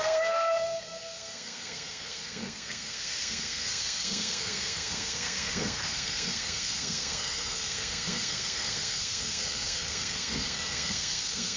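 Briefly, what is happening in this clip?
Beyer Peacock 2-4-0T steam tank locomotive hissing loudly as steam vents around its cylinders.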